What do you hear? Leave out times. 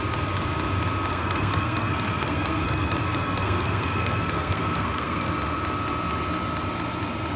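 VEVOR 8 kW diesel air heater running just after lighting on its first start without priming, the fuel having reached the burner.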